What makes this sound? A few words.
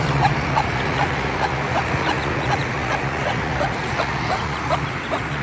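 duckling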